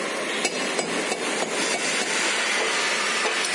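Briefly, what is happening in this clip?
Gas welding torch flame hissing steadily during brazing.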